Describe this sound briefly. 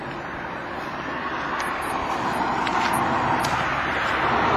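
A car driving past on the road.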